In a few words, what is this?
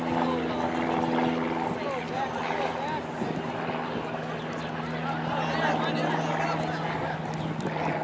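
engine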